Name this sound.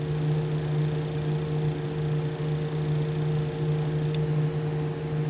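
motor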